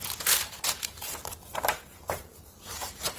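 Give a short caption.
Paper pages of a handmade junk journal being turned and handled: a run of rustles and crinkles.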